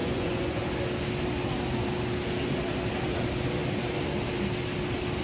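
Steady rushing of a waterfall running into a shallow stream, an even hiss with no breaks, with a faint constant hum underneath.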